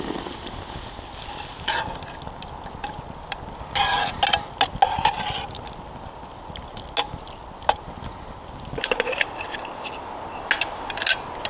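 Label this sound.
water pouring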